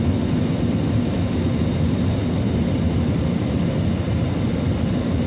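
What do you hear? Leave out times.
ÖBB class 1116 Taurus electric locomotive running at a platform: a steady hum with a high, even whine from its electrical equipment over a low rumble that fades off.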